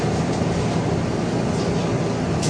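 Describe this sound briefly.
Inside a moving city bus: steady engine and road rumble with an even low hum.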